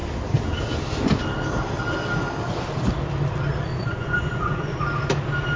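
Steady low mechanical rumble heard inside a truck cab, with a few light clicks and knocks scattered through it.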